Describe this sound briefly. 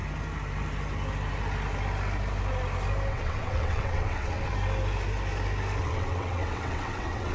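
Komatsu D20P crawler dozer's diesel engine running steadily as it works soil.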